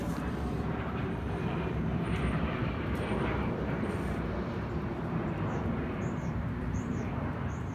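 A vehicle engine running, a steady low rumble.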